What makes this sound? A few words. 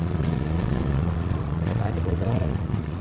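motorbike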